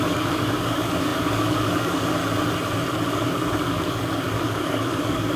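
Arçelik electric Turkish coffee machine running while it brews, a steady low hum with hiss.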